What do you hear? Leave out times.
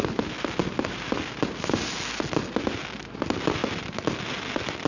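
102-shot 1-inch firework cake firing.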